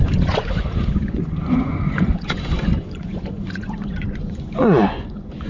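Low rumble with scattered small knocks and clicks aboard a bass boat; the rumble eases about three seconds in. About four and a half seconds in, a short human exclamation falls in pitch.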